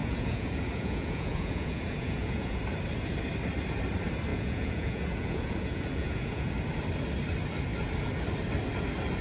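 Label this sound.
freight train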